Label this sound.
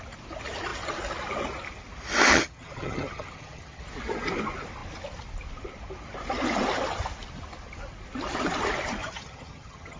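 water lapping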